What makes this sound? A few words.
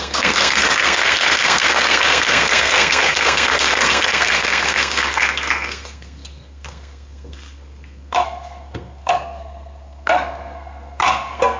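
applause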